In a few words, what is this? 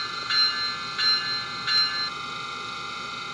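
model train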